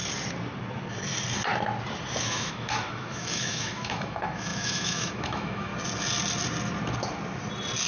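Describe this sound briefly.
Kitchen knife slicing raw peeled purple yam into fry-sized sticks held in the hand: a run of short scraping cuts through the firm flesh.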